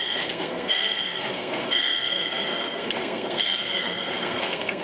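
Diesel locomotive air horn sounded from inside the cab in four blasts, the third the longest, over the steady rumble of the engine and wheels.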